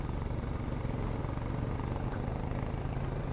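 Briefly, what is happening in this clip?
TVS Apache RR310's single-cylinder engine running under light throttle as the bike rolls over a rough dirt track.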